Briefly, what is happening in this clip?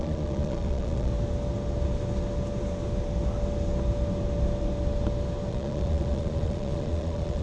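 Cabin noise of an Embraer 170 taxiing at idle power: a steady rush with a low rumble and a constant whine.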